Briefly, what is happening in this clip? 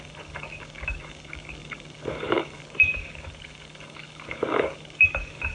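Tableware sounds of a meal.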